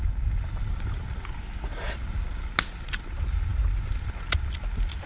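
Wind buffeting the microphone as an unsteady low rumble, with a few light clicks and taps scattered through it.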